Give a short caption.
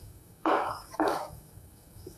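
Chalk striking a chalkboard while writing.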